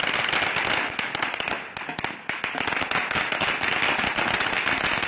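Firecrackers going off on the ground in rapid succession, a dense run of sharp bangs and crackles with a brief dip about two seconds in.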